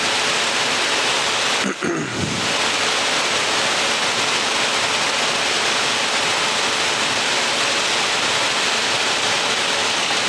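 Steady rushing hiss of cockpit noise in an Embraer Legacy 600 jet descending through rain. About one and a half seconds in, it dips briefly and a short falling tone sounds.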